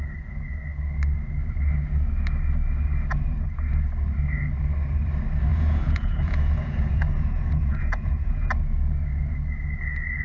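Wind buffeting an action camera's microphone in paragliding flight: a steady, loud low rumble, with scattered sharp clicks and a thin high tone that grows louder near the end.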